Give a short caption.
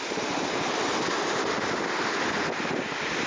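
Surf breaking and washing up a beach in a force 6 sea breeze, with the wind buffeting the microphone.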